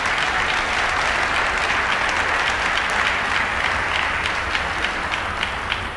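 Audience applauding, a steady patter of clapping that thins out and fades toward the end, with single claps standing out near the end.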